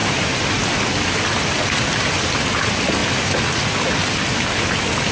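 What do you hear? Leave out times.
Rain falling onto a shallow pool of standing water: an even hiss with a few louder single drop splashes scattered through it.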